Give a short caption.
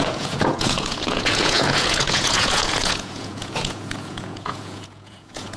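Foil-wrapped Panini NBA Hoops trading-card packs crinkling as they are handled and shuffled by hand.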